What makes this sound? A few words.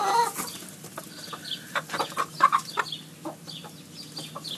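chicken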